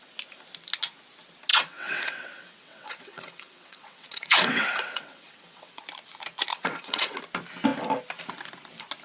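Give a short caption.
Clear sticky tape being pulled off its roll and wrapped around a pencil, with crackling rips and short sharp clicks at uneven intervals.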